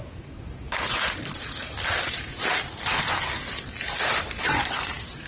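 A clear plastic bag crinkling as it is handled and spread out. It comes in an uneven run of rustles that starts about half a second in.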